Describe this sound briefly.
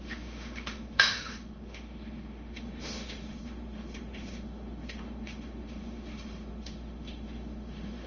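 Scattered clinks and knocks of metal spoons and ceramic bowls on a wooden table, a dozen or so.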